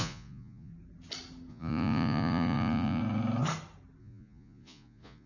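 Shiba Inu growling and snarling while guarding its food bowl. A sharp outburst comes right at the start, then a long low growl of nearly two seconds ends abruptly: food resource-guarding aggression.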